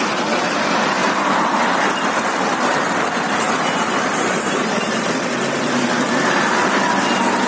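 Steady traffic noise from a long column of tractors and other vehicles driving past, their diesel engines running.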